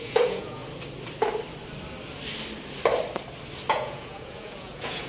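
Handling noise with about six sharp, irregular knocks and clacks of cups and containers being set down and moved about on a countertop.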